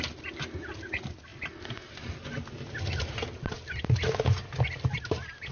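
Three-week-old quail chicks faintly peeping and rustling about in wood shavings, with a sharp click about three seconds in.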